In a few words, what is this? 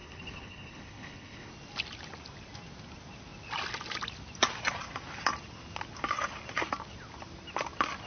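steel plate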